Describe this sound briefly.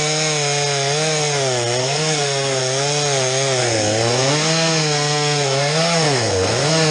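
Stihl MS 362 two-stroke chainsaw revving up and cutting through a standing tree's trunk at full throttle.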